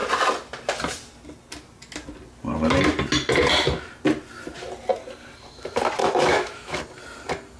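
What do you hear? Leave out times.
Plastic-and-steel drip coffee maker being handled: its hinged plastic top lid lifted and shut.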